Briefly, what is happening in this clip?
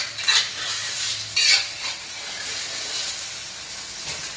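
Metal spatula scraping and tapping against a metal wok while an egg omelette fries with a steady sizzle.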